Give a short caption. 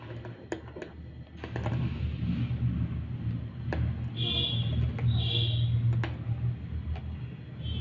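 Metal spoon clicking and tapping against ceramic coffee mugs while spooning whipped coffee foam, in scattered single clicks.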